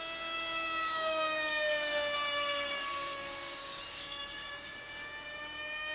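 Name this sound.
RC plane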